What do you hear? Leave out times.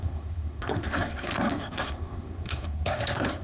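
Rock specimens clicking and clacking against one another as they are picked up and set down, in irregular clusters of sharp knocks, over a faint low hum.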